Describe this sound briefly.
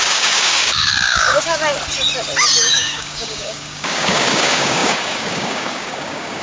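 Surf washing onto a beach, with wind rumbling on the microphone.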